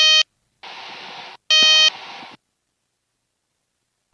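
Helicopter cockpit warning horn, the Robinson R44's low rotor RPM horn, sounding as a steady, piercing tone. It cuts off, comes back for a moment about two seconds in, and between the blasts the audio drops out to silence or a faint rush. It warns that rotor speed is decaying after the engine has quit. Near the end an alternating two-tone warning warble begins.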